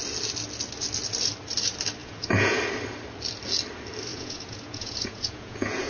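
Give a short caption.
Gold Dollar 66 straight razor scraping through stubble and lather on the neck in many short, faint strokes.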